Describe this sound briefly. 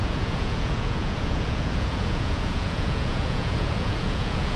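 The steady roar of Niagara Falls: a loud, even rush of falling water.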